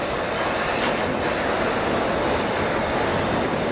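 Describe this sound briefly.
New York City subway train running through the station.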